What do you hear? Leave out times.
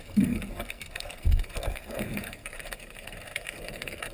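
Underwater ambience heard through a camera's waterproof housing: a steady dense crackle of tiny clicks.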